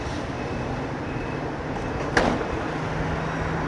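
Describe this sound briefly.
Street traffic.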